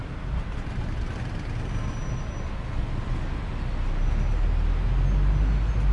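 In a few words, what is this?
vehicle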